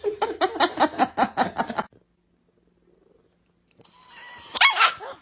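A rapid run of short pitched sounds for about two seconds, then a pause, then a dog giving one loud, high bark-like call near the end.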